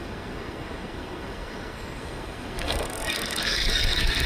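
Spinning fishing reel whirring with a run of clicks as it works line, starting a little under three seconds in and growing louder. Before it there is only a steady low hiss.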